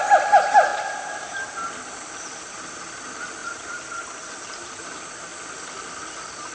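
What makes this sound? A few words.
siamang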